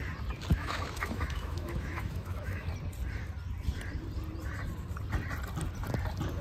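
Soft wet rubbing and pressing of hands working turmeric into a whole fish on a banana leaf, with a few sharp leaf crinkles. Short animal calls repeat in the background.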